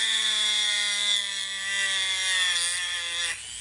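Handheld rotary tool with a diamond-coated bit grinding into soft sedimentary stone: a steady high-speed whine that sinks slightly in pitch as it cuts, then stops about three and a half seconds in.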